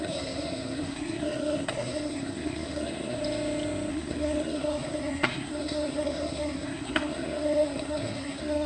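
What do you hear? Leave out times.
Electric screw oil press running steadily while cold-pressing flax seed.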